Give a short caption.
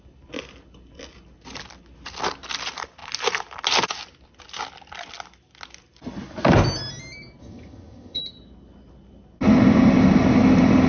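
A metal spoon scraping and stirring fried rice in a crinkling foil-lined air fryer basket.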